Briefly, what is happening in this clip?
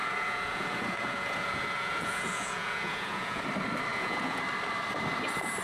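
Ryobi leaf blower running steadily, a rushing blast of air with a constant high whine, aimed at a kiddie pool filled with empty plastic water bottles. Brief crinkles and knocks of the plastic bottles are scattered through it.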